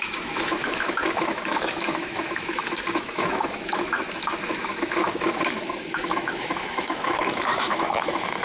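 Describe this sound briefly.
Krups 985 combination coffee and espresso machine brewing, its heater gurgling and sputtering with a steady hiss and many irregular small pops as hot water is pushed through.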